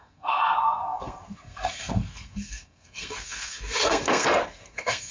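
Hardcover picture book being handled and a page turned: paper rustling and rubbing, loudest about three and a half to four and a half seconds in.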